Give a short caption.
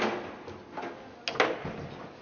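Garlando foosball table in fast play: the ball cracking off the plastic players and the table walls, and the rods knocking as they are slid and spun.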